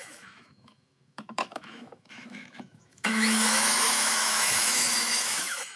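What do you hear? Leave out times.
A small angle grinder fitted with a sanding disc sands a pine board, its motor whine wavering up and down as it is pressed and moved over the wood.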